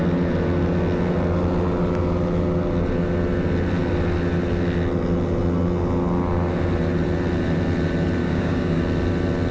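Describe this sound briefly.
The Honda Vario scooter's engine runs at full throttle at high speed, a steady engine note with wind noise, held almost level while the speed climbs.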